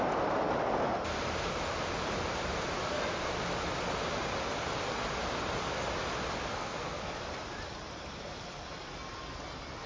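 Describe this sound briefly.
Steady outdoor ambience with the rush of flowing river water.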